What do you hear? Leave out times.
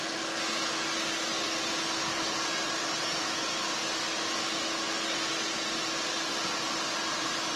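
A handheld heat gun blowing hot air onto a plastic sheet in a vacuum-forming frame, softening it before forming, together with a vacuum cleaner running on the vacuum-forming box. A steady rushing noise with a constant hum, unchanging throughout.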